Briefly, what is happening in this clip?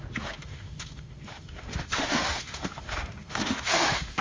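Shallow muddy water splashing and sloshing in irregular bursts, some sharp.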